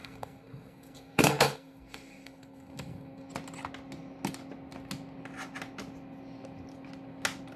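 Scattered clicks, taps and rattles of a USB cable and plug being handled and pushed into a port on the back of an iMac, with one loud short clatter about a second in. A steady low hum runs underneath.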